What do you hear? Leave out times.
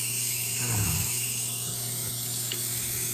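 Bathroom faucet running steadily, its stream hissing into the sink while he drinks from it.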